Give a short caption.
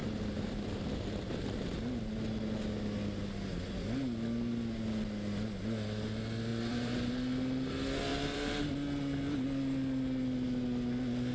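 Benelli TRK 502's 500cc parallel-twin engine on its stock exhaust, under way.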